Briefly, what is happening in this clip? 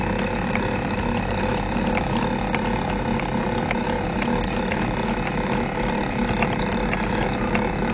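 Mechanical puppet automaton running: a steady mechanical whir with many small clicks as its screw spindle drives a carriage along a track of cams and pawls that work the figures.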